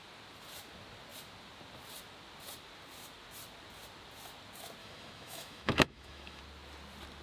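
Soft, evenly spaced crunching steps, then a car door shuts with a heavy double thud about five and a half seconds in. A steady low hum starts right after the door shuts.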